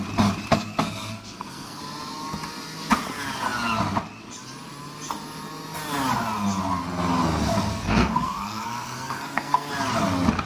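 Electric juicer motor running while carrots are pushed down its feed chute and ground. Its pitch sags each time a carrot is pressed in and the motor is loaded, then climbs back, several times over, with sharp knocks of carrot and pusher against the chute.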